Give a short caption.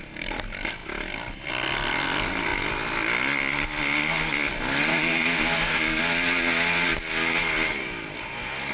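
Motocross bike engine heard close up from on board while racing, revving up in rising sweeps and dropping back again and again as the throttle is opened and closed.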